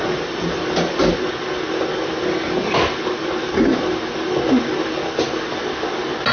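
Kitchen cookware being handled: a few light knocks of a stainless-steel pot and its lid, then a louder, longer clatter near the end.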